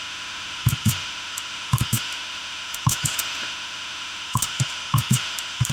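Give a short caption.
Clicking on a laptop: scattered single clicks.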